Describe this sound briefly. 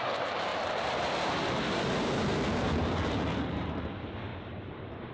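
Twin turbofan engines of an F/A-18F Super Hornet in a high-speed flypast.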